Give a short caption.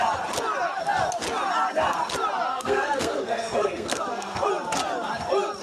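A dense crowd of men shouting and chanting together in mourning.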